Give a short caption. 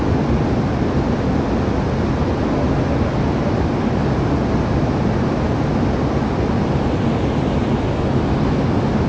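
Steady rushing noise of big ocean surf breaking, even and unbroken throughout.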